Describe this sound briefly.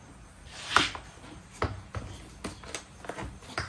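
Plastic car door trim panel being lifted off the door: light handling knocks and rustles.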